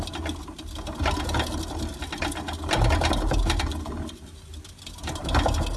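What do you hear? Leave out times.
Plastic hamster exercise wheel spinning under a running hamster.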